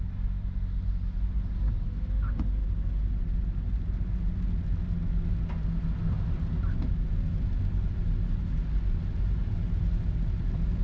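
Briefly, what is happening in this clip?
Car driving through heavy rain, heard from inside the cabin: a steady low rumble of engine and road noise under an even hiss of tyres on wet road and rain.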